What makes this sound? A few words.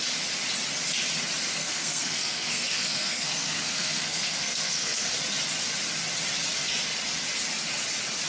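rushing noise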